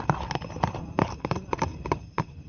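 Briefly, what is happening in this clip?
Irregular clicks and knocks of a plastic food container being tapped and shaken against a frying pan as tiwul is emptied from it into the pan.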